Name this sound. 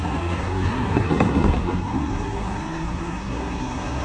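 road traffic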